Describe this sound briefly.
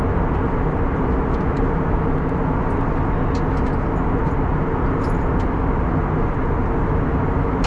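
Steady cabin noise inside an Airbus A321neo in descent: engine and rushing airflow blended into an even drone with a low steady hum.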